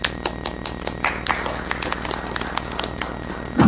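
Footsteps clicking on a hard floor, quick and sharp at about five a second, with a faint steady hum beneath. Near the end comes a single louder thump.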